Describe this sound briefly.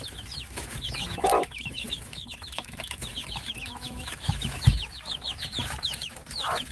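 A brood of young chicks peeping in a continuous chorus of high, quick cheeps, with a few lower clucks from the mother hen, a Korean native chicken, here and there.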